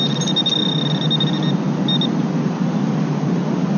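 Handheld pinpointer probe sounding a steady high-pitched tone for about a second and a half, then a short beep about two seconds in: it is picking up a metal target in the dig hole.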